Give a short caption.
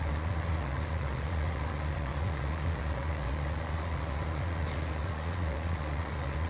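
A steady low rumble, with a few brief faint ticks.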